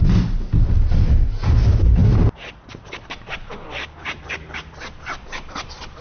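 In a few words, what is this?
rustling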